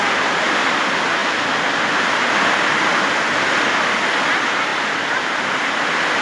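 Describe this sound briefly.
Water rushing and churning along the hull of a moving boat: a steady, loud hiss of foam and spray.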